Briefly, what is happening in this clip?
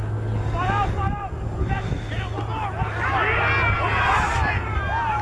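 Several voices shouting outdoors, many short calls overlapping, over a rumble of wind on the microphone.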